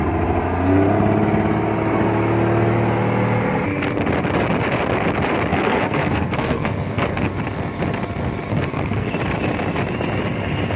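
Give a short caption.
A 60 hp speedboat engine speeding up.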